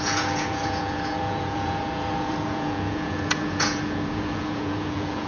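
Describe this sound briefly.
Steady mechanical hum at a constant pitch, with a few light clicks and taps.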